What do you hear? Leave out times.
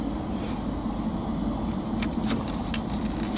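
A few light clicks and taps of plastic parts being handled as a small geared motor is fitted into a toy excavator's plastic track frame. A steady low drone of distant machinery runs underneath.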